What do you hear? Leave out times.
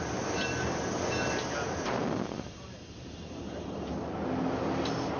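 Locomotive cab under way.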